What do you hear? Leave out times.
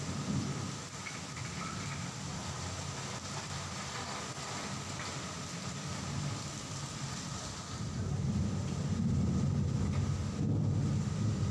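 Heavy rain pouring steadily with thunder rumbling through it.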